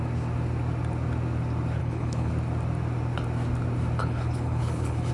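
A steady low machine hum throughout, with a few faint soft clicks and smacks as a puppy mouths and nibbles a person's fingers.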